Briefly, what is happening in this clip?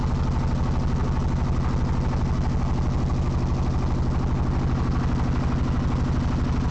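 A wooden river boat's engine running steadily under way, loud and close, with a fast, even firing pulse.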